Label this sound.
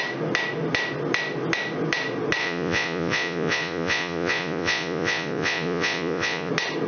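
hammer on anvil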